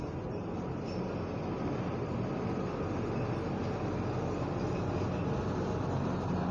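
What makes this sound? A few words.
vehicle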